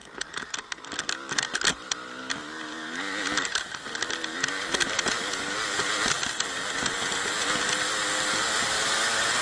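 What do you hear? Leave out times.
Honda CR250 single-cylinder two-stroke dirt bike engine being ridden, revving up and dropping back again and again, with a constant crackle of clicks.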